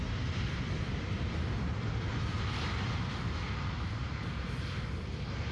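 Jet engines of a Japan Airlines Boeing 787-8, its GEnx turbofans, running as the airliner rolls along the runway past the listener. A loud, steady rush that swells to its peak about two and a half seconds in.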